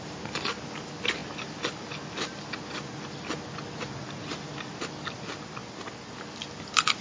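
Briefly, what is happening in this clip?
Crunching and chewing of crisp raw cucumber.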